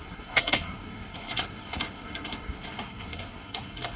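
Butane utility lighter clicking several times as it is fired to light lighter-fluid-soaked charcoal, sharp ticks in the first two seconds with a quick pair the loudest, then fainter ticks.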